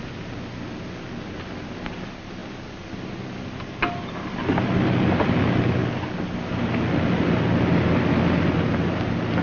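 Aircraft engine drone heard inside the cabin: a steady low hum that grows clearly louder and fuller about four and a half seconds in. A brief click comes just before the rise.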